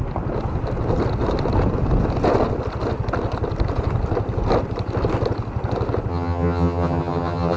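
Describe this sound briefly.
Motorcycle engine running steadily while riding a rough dirt-and-stone track, with frequent short knocks and rattles from the bumps.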